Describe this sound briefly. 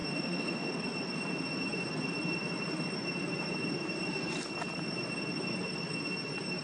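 Evening insect chorus: a steady high-pitched whine held on one pitch over a constant background hiss.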